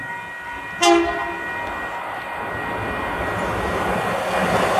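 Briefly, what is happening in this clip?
Freight train hauled by three EF-class electric locomotives.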